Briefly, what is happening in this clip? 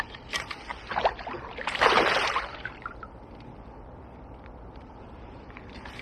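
A hooked barbel thrashing and splashing at the surface of a river while being played in, in irregular bursts of splashing.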